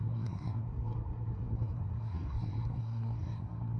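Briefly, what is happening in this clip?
Steady low hum from the boat's machinery, with several short spells of scraping, rasping whir as a spinning reel is cranked to bring in the line.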